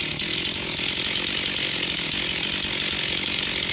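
Stihl MS201 two-stroke chainsaw idling steadily, not cutting.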